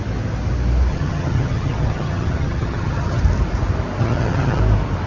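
Steady rush of a fast-flowing river, with uneven low rumbles of wind buffeting the microphone.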